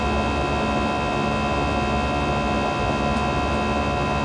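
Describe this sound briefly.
An Airbus A320's underwing turbofan engine, heard from inside the cabin during the climb after takeoff. It makes a steady, loud drone: a rumble underneath with several steady whining tones above it.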